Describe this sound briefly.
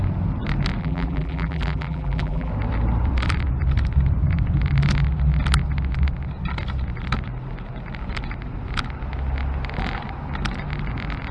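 A small wheeled vehicle carrying the camera rolls along a paved sidewalk, rattling and clicking sharply many times over the pavement, over a low rumble of street traffic that swells and fades.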